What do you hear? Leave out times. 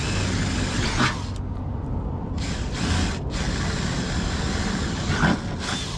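Cordless drill boring through the van's steel rear door, enlarging 3/16-inch holes to 3/8 inch. It runs in several stretches with short let-ups between them.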